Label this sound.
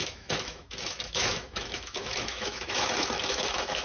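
plastic bag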